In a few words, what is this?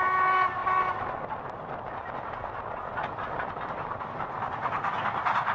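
steam locomotive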